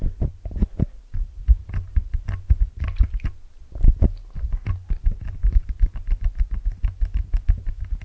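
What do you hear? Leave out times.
Close-miked ASMR hand sounds: fingers rubbing and fluttering right at a two-capsule microphone, giving a dense run of soft low thuds and clicks as the fingertips touch the capsules.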